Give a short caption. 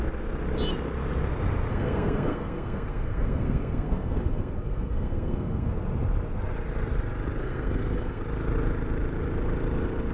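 TVS Apache RTR 160 motorcycle's single-cylinder four-stroke engine running at a steady cruise, with wind rushing over the microphone.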